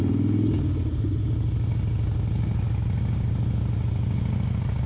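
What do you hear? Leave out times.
Engine of a small motor vehicle running steadily while under way.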